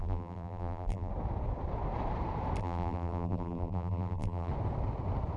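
Strong wind buffeting the microphone at the water's edge: a loud, steady rumble with a rushing hiss of water under it. A faint, sharp tick recurs about every second and a half.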